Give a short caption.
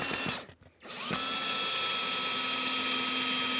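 Electric drill-driver driving screws into pallet boards.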